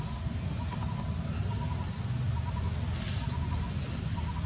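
Outdoor ambience: a steady low rumble and a constant high hiss, with faint short trains of chirps repeating about once a second.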